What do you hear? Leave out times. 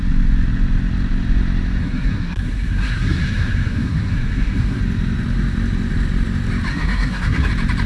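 Sport motorcycle engine heard from the rider's seat over wind rush.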